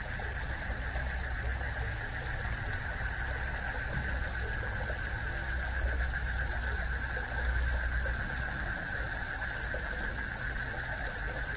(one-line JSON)
{"title": "桃米紙教堂, 南投縣埔里鎮桃米里, Taiwan - Frogs and Flow sound", "date": "2016-04-18 19:30:00", "description": "Frogs chirping, Flow sound, Traffic Sound", "latitude": "23.94", "longitude": "120.93", "altitude": "468", "timezone": "Asia/Taipei"}